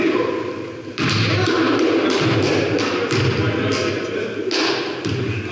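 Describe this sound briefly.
Basketball bouncing on a hardwood gym floor.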